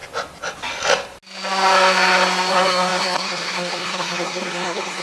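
A few faint scrapes of a chisel paring pine, then from about a second and a half in a random orbital sander running steadily over the pine box's surface, a faint even buzzing hum.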